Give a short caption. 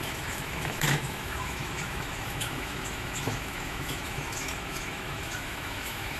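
Handling of a plastic water bottle's flip-top lid and spout: a few sharp plastic clicks and taps.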